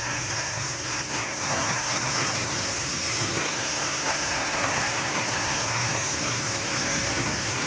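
Small electric pressure-washer pump running steadily, its high-pressure jet spraying against a motorcycle's rear wheel and exhaust: a constant hiss of spray over the pump's steady hum.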